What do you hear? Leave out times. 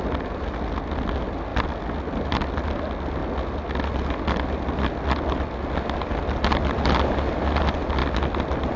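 Wind buffeting an action camera's microphone on a bicycle descending a paved road at speed, with tyre and road rumble and scattered knocks and rattles as the bike runs over the road surface.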